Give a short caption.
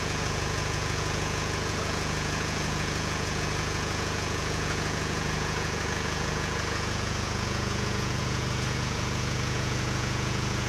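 Isuzu Elf truck's diesel engine idling steadily, running again after an engine wash.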